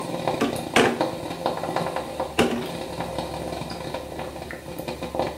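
Philips drip coffee maker brewing: faint, irregular gurgling and popping as the heater pushes hot water through, with a few sharper clicks. It dies away shortly before the end.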